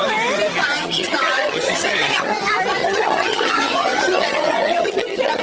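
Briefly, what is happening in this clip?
A crowd of young children talking and calling out over one another, a steady, dense babble of high voices.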